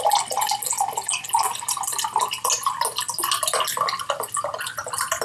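Water glugging and splashing as it pours from the neck of a glass whisky bottle into a drinking glass, in quick irregular gulps.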